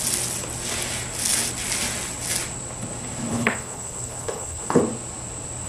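Paint roller spreading thick DuraTex roller-grade texture coating on a speaker cabinet: about three short, wet hissing strokes in the first half, then two short sharper sounds later on. A steady high whine sits behind it.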